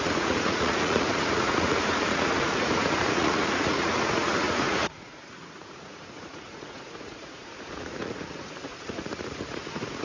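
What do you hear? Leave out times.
Heavy rain falling steadily in a continuous dense hiss.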